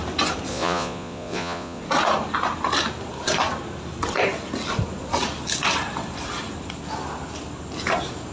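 Footsteps going down concrete stairs and across a gritty concrete floor strewn with brick debris: irregular scuffs and crunches, about two a second.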